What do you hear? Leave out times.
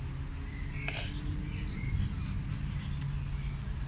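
Outdoor garden ambience: a steady low rumble with faint, scattered bird chirps.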